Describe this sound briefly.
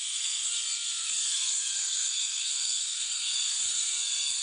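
Electric angle grinder with an abrasive cutting disc cutting through a steel pipe: a steady, high-pitched grinding whine and hiss as the disc bites into the metal.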